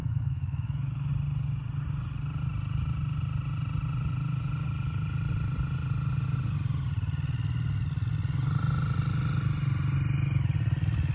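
Two dirt bikes' engines running as they ride along a dirt track, growing gradually louder as they approach.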